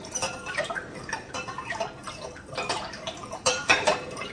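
Metal spoon stirring water in a large glass bowl, with irregular clinks and scrapes on the glass and small splashes as salt and xylitol are dissolved. A few louder clinks come near the end.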